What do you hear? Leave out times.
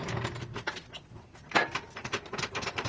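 Steel shop equipment being handled: a floor jack rolled and pumped under a steel engine hoist, with a long run of rattling clicks and knocks.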